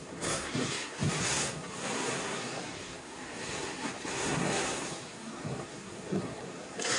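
Breathy, rustling noise close to a handheld microphone, with a few short puffs, over a rising and falling hiss of room noise in a large hall.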